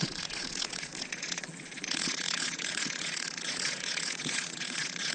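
Spinning reel being cranked, its gears clicking rapidly and evenly as line is wound in, easing off briefly about one and a half seconds in.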